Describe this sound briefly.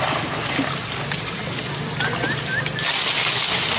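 Water splashing and sloshing as macaques move through shallow river water.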